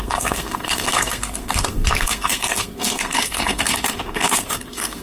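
Thin clear plastic packaging bag crinkling and crackling as it is handled and opened, a rapid run of small crackles that dies away near the end.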